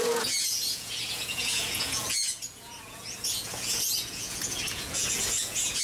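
Many small birds chirping and twittering at once in quick, high chirps, over a low steady hum.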